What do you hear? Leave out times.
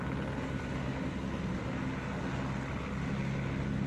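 Medical helicopter's engine and rotor running steadily before liftoff.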